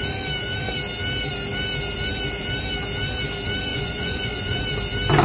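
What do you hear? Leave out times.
Hoover front-loading washing machine's motor turning a drum loaded with a wet carpet.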